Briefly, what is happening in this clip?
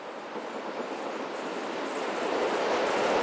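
Borsig Mikado steam locomotive 06 018 working a freight train.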